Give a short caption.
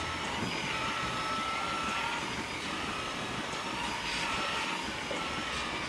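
Milking parlour machinery running: a steady mechanical rumble and hiss of the milking equipment.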